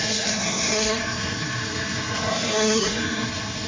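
Oscillating knife CNC cutting machine cutting through a white board: a steady buzzing hum with a hiss that swells and fades twice. The hum stops about three and a half seconds in as the cut ends, leaving a steady rushing noise.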